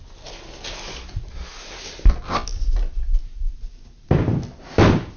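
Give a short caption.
Ultimaker Material Station being lifted out of its cardboard box and foam packing and set down on a table: scraping and rustling of packaging.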